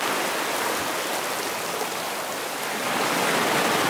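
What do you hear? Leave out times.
Small sea waves breaking and washing up over sand at the water's edge, a steady hiss of surf and foam.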